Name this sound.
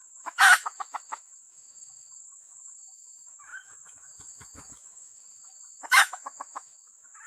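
rooster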